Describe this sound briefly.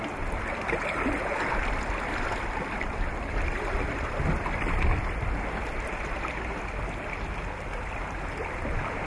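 Steady wash of water and light wind around sailing luggers on the sea, with no distinct events.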